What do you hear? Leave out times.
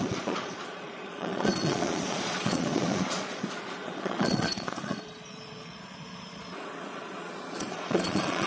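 Vacuum cleaner sucking through a bare metal wand, with a steady suction rush and hum. It pulls up confetti, paper scraps, buttons, beads and coins, which clink and rattle as they strike and run up the metal tube.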